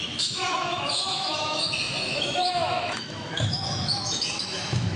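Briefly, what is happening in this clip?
Live pickup-style basketball game in a gymnasium: a basketball bouncing on a hardwood floor, sneakers squeaking in many short, high-pitched chirps, and players' voices, all echoing in the large hall.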